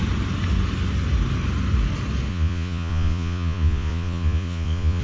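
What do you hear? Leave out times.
Outdoor street ambience dominated by road traffic: a steady low rumble of passing vehicles with an even hiss above it.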